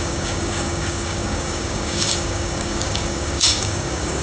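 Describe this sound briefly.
A few sharp plastic clicks and taps from felt-tip markers being capped and handled.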